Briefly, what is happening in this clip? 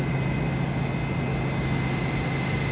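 Steady low rumble and hum of an elevated subway station.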